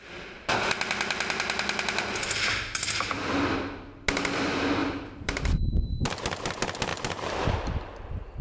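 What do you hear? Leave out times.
Rapid gunfire in several bursts, each a fast string of shots.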